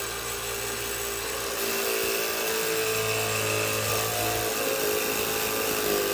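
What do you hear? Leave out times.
A Jig Saw Jr. toy electric scroll saw runs with a steady buzz as its blade cuts through a wooden paint stirrer stick, the tone shifting now and then as the stick is pushed through.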